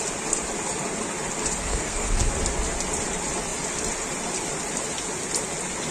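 Steady rain falling, an even hiss with a few sharper drop taps now and then.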